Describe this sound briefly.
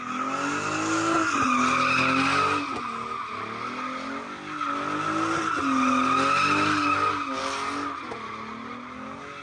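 Toyota Mark X's V6 drifting in circles.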